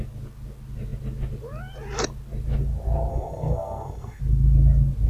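A short animal call with arching, gliding pitch about one and a half seconds in, over a steady low electrical hum.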